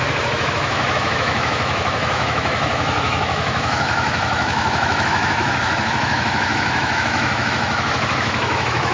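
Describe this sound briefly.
Power tiller's single-cylinder diesel engine running steadily under load as the tiller drives through a flooded paddy field on cage wheels. Its pitch rises and falls slowly a few times.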